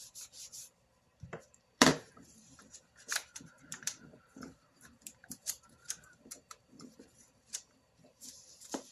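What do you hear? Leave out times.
A burnishing tool rubbed back and forth over paper laid on polymer clay, pressing the pieced clay sheet flat.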